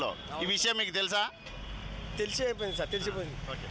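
A motor vehicle passing on the street: a low engine rumble comes in about halfway through and carries on under voices.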